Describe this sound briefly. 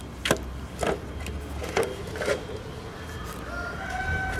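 A cat eats from an orange plastic tower toy, making scattered sharp clicks and crunches against the plastic.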